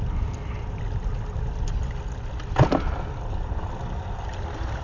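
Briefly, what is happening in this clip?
Steady low rumble of water and air around a small fishing boat on a lake.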